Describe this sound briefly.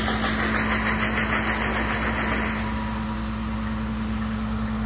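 Septic pump truck's vacuum pump and engine running steadily, with the suction hose noisily drawing sewage and air out of the tank in a rushing hiss.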